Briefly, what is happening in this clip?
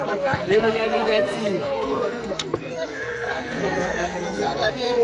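Several people talking over one another in lively chatter. Nothing else stands out.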